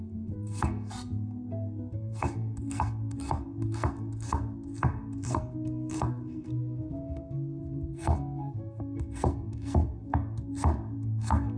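Chef's knife slicing radishes on a wooden cutting board: sharp knocks of the blade striking the board, about sixteen in all, mostly half a second to a second apart, with a pause of about two seconds near the middle.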